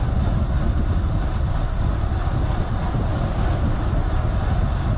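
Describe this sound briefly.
Wind rushing over the microphone of a moving bicycle's camera, mixed with the hum of tyres rolling on the road: a deep, steady rush with no break.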